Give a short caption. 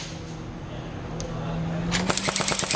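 Airsoft electric rifle firing.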